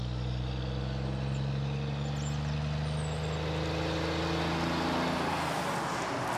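Diesel engine of a Mack semi-trailer truck hauling a box trailer, running steadily as it approaches and passes close by. Tyre and road noise builds to a peak as it goes past, and the engine note dips slightly and fades.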